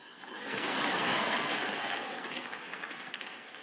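Audience applauding: the clapping swells about half a second in, peaks soon after and slowly dies away.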